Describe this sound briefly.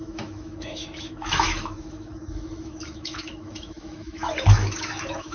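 Bathwater sloshing and splashing in a tub as a ferret swims and a hand moves through the water.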